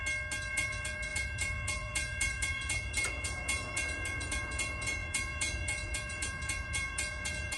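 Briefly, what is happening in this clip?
Railroad crossing warning bell ringing continuously in rapid, even strikes with a steady metallic tone. The crossing gate arms lower and later rise during the ringing.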